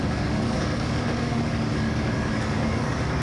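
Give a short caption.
Several snowmobile engines running at once on a race start line, holding a steady low throttle with small rises and falls in pitch.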